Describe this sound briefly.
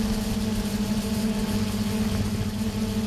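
DJI F550 hexacopter's electric motors and propellers, picked up by a camera on the frame, humming at a steady pitch.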